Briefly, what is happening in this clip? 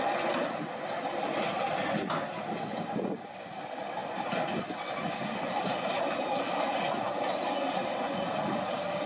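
Heavy earthmoving machinery at work: the diesel engines of a wheel loader and dump trucks running, with a steady whine over the engine noise.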